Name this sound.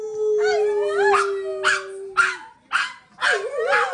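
dog howling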